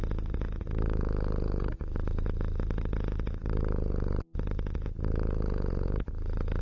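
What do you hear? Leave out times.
Domestic cat purring steadily.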